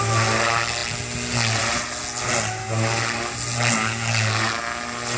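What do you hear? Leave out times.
Goblin 380 electric RC helicopter in flight, its brushless motor and rotor whining. The pitch and loudness rise and fall as it manoeuvres.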